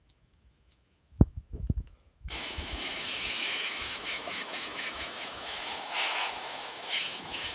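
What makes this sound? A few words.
hose nozzle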